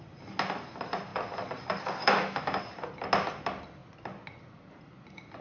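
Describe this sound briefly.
A hand mixing flour in a glass mixing bowl.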